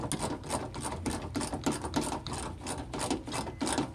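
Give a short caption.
Hand ratchet wrench clicking as a screw is backed out.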